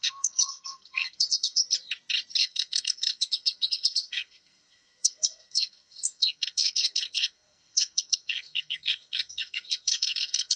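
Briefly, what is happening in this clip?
Black-browed reed warbler (kerak basi alis hitam) singing continuously.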